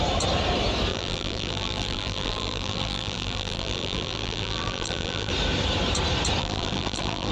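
Steady background rumble and hiss, with a few faint ticks scattered through it.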